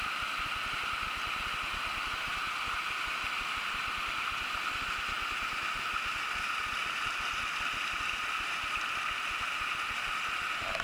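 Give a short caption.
Steady rush of a river cascading over boulders.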